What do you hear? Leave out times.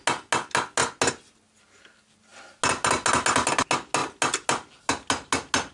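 Mallet blows on a copper boiler plate clamped over a former in a vice, flanging its outer edge.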